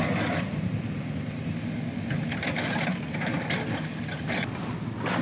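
Backhoe loader's diesel engine running steadily, with scattered knocks and clatters.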